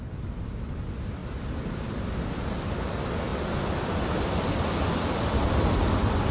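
A steady rushing noise with a low rumble, fading in from silence and slowly growing louder.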